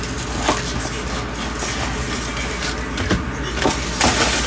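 Foil trading-card packs and a cardboard box being handled: scattered crinkles and taps over a steady low hiss, with a few sharper ones, the loudest about four seconds in.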